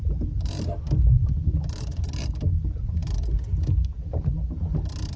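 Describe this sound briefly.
Small fishing boat drifting at sea: a steady low rumble of wind and hull motion, with irregular short hissing bursts of water washing against the hull.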